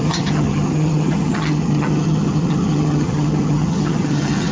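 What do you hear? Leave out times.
JCB backhoe loader's diesel engine running steadily under load while the backhoe digs, with occasional short clicks and knocks.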